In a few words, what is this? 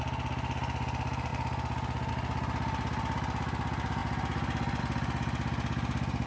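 walk-behind tractor engine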